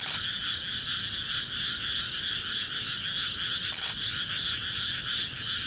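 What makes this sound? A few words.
frogs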